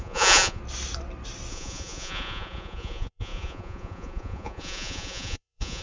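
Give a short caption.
A person drawing through a Yocan Dive electric nectar collector while its heated tip touches concentrate.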